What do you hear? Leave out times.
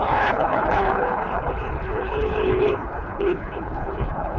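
Vehicle horns honking from passing traffic: several toots.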